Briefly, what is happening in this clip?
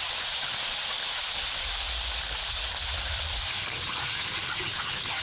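Whole chicken deep-frying in hot oil in an iron pot: a steady sizzle and bubbling.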